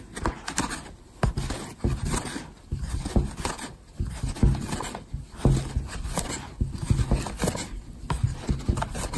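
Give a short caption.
A metal crochet hook working yarn through single crochet stitches, with hands handling the piece: soft scraping and rustling with many small irregular clicks.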